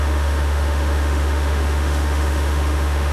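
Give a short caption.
A vehicle engine running steadily.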